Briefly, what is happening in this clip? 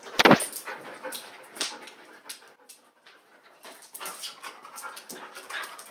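Dogs playing on a tile floor: many quick clicks and scuffles.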